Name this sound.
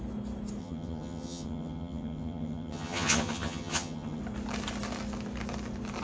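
crinkling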